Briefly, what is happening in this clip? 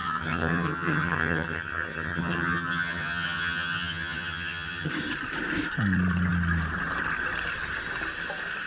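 A diver breathing underwater through a compressor-fed (hookah) regulator.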